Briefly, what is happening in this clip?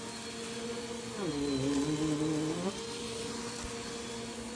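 Bissell PowerForce upright vacuum running on a shag rug with a steady motor hum. Its pitch drops and recovers a few times as the head is pushed back and forth through the pile.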